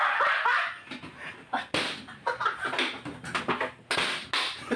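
Loud laughter, then a few sharp smacks of a large plastic water bottle struck against a man's head, with laughing and yelps between the blows.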